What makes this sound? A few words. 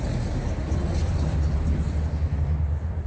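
dog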